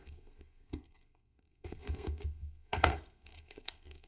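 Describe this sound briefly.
Plastic shrink wrap being torn and crinkled off a sealed trading card box, in a string of irregular rips and crackles.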